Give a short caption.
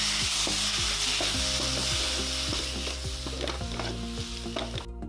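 Chopped tomatoes and onion masala sizzling in a metal pan while a spatula stirs them, with short scraping knocks of the spatula against the pan.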